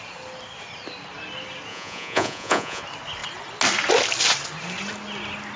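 A khopesh stabbing into a water-filled plastic jug with two short strokes, the stab and the pull-out. About a second later comes a louder hit as the blade backhand-slashes the jug, followed by a brief rush of splashing water.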